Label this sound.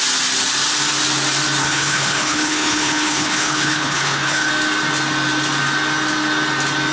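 vacuum cleaner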